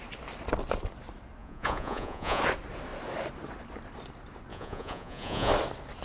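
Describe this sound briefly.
Heavy canvas cover rustling and swishing as it is pulled over a folded Bimini top, in a few short brushes with small clicks between them.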